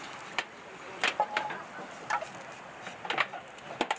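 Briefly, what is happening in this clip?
Knives scraping the hair off a pig carcass in short, irregular strokes, over the steady rush of a river.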